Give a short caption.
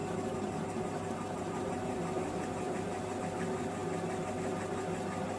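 Bench drill press motor running steadily while a 1-inch hole saw, damaged and hand-resharpened, cuts through the box's sheet steel.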